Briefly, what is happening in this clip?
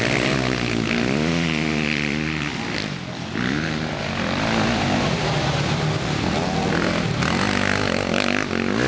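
Several motocross bikes racing, their engines revving up and dropping back again and again as the riders accelerate and shift, with more than one engine heard at once.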